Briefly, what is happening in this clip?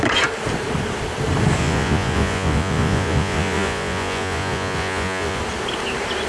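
Honey bees buzzing over an open hive, a steady hum throughout.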